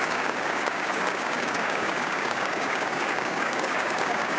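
Large stadium crowd applauding, a dense, steady wash of many hands clapping.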